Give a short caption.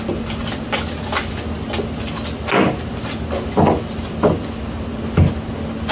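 A deck of tarot cards being shuffled by hand: a run of soft riffling and slapping card sounds.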